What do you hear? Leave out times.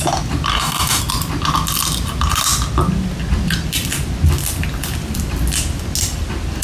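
Cooked crab shell being cracked and pulled apart by hand, with irregular sharp cracks and clicks, mixed with close-up chewing and sucking of the crab meat.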